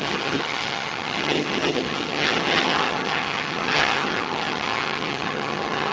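Airliner engines running loud and steady: a dense rush with a faint high whine, swelling and easing a few times.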